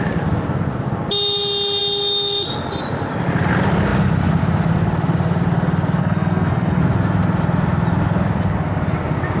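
Motorcycle riding along a street, its engine running steadily under traffic noise, with one loud horn blast lasting just over a second, about one and a half seconds in.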